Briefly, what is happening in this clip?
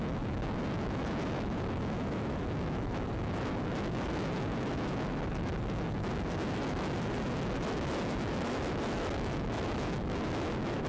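Loud, steady wind roar over the camera microphone of a moving motorcycle, with the bike's engine running underneath.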